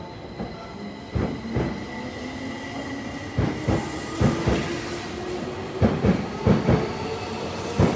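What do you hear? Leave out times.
Tokyo Metro 05 series electric train pulling out and accelerating. Its wheels clack over the rail joints in groups that come quicker and quicker, while the traction motors' whine rises steadily in pitch.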